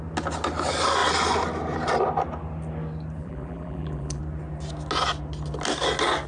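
Yarn and fingers rubbing and rustling against a crocheted square as the hook works close to the microphone, then a few sharp snips near the end: scissors cutting the yarn to fasten off after the final chain.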